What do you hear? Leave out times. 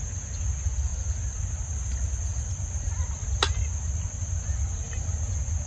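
Outdoor wetland ambience: a steady high-pitched insect drone over a low rumble.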